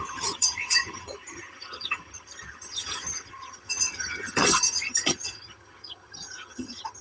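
Farmyard sounds around cattle: scattered knocks and clinks, with a louder short sound about four and a half seconds in.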